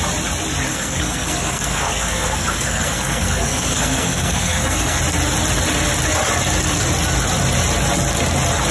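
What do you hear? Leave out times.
Whole mojarra deep-frying in a commercial fryer's hot oil.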